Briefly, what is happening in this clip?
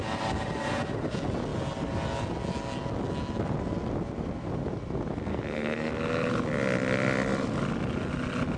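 Motorcycle engine running on the move, its pitch climbing several times as it accelerates and dropping back between, over a constant rush of wind on the microphone.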